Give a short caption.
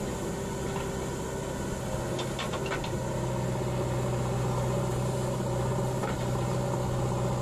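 JCB 3DX backhoe loader's diesel engine running steadily while the backhoe digs and swings, its note shifting briefly a couple of times, with a few short knocks scattered through.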